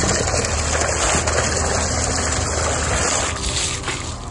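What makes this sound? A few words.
water jet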